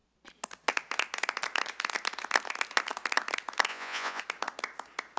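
A small group of people clapping, starting about half a second in and dying away near the end.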